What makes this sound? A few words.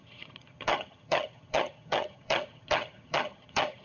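impacts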